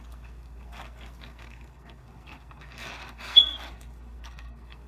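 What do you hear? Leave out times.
Soft scraping and tearing as ripe jackfruit bulbs are pulled out of the fruit by hand, over a low steady hum.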